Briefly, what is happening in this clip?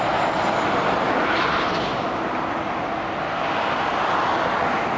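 Continuous motorway traffic passing below: tyre noise and engines of cars, vans, a coach and heavy lorries, swelling and easing a little as vehicles go by.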